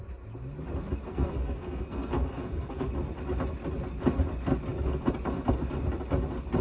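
Gorenje WNEI front-loading washing machine in its main wash. About half a second in, the drum motor starts with a rising whine. The drum then turns, tumbling the wet, soapy laundry with sloshing and irregular thuds, and stops abruptly at the end.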